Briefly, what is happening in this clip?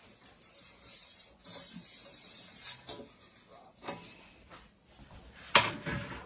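Kitchen handling sounds: bread cubes being scraped and brushed off a wooden cutting board into an enamel bowl.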